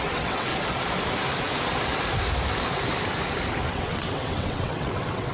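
Small waterfall pouring over rocks into a shallow stream: a steady rushing splash. A single short click about four seconds in.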